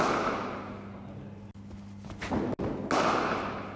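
Cricket ball struck by a bat twice, about three seconds apart, each a loud crack that echoes for about a second in the shed. Fainter knocks come just before the second hit.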